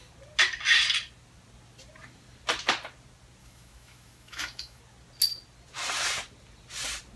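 Scattered metal clinks and knocks of engine parts being handled at a Ford 302 V8 block, as the main bearing caps come off the crankshaft. A few of the clinks ring briefly, and there are two short scuffing noises a little after the middle.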